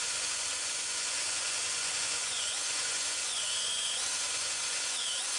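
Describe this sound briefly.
Cordless drill running steadily as a Drillpro M8×1.25 combination drill-tap bores through and threads 3 mm aluminium angle.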